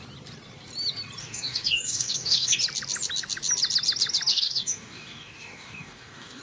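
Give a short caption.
Small songbirds chirping.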